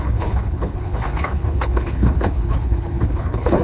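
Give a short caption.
Scattered clicks, knocks and rubbing as a tow mirror is handled and set against a Chevrolet Silverado's door.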